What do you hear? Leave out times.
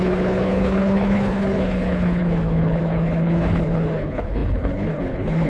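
Porsche 996 GT3 Cup race car's flat-six engine at full throttle, heard loud from inside the cabin.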